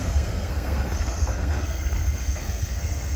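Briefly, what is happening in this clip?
Norfolk Southern freight cars rolling past close by: a low rumble with wheels clicking over the rail joints.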